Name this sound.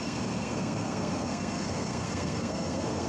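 ambient noise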